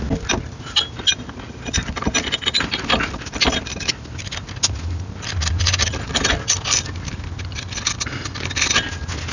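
Small metal hardware clicking and clinking at an irregular pace: nuts and washers being handled and threaded by hand onto the sway bar's U-bolts.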